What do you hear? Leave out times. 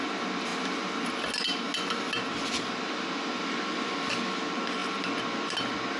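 A steel wrench clinking against a nut welded onto a broken exhaust stud in an aluminum cylinder head, as the stud is worked loose.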